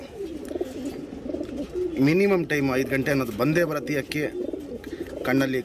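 Domestic pigeons cooing: low, rolling coos that rise and fall in pitch, one clear arching coo about halfway through, with a man's voice alongside.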